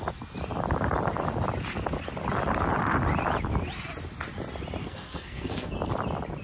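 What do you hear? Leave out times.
Wind on the microphone, with the brushed electric motor of a Traxxas Slash RC truck whining up and down in pitch as the truck accelerates and slows around the track.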